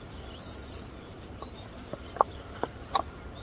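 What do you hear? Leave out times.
Outdoor ambience.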